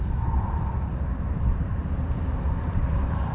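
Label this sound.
engine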